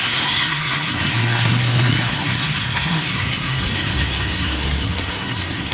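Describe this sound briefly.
Pechay (bok choy) and sardines sizzling steadily in a wok over a wood fire, a little water having just been poured in.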